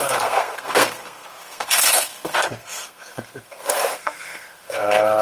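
A laptop being handled and turned over on a wooden table: clatter and knocks of its hard case against the tabletop, with a sharp knock about a second in and another about two seconds in.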